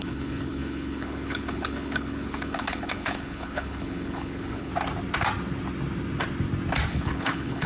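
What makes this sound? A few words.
plastic toy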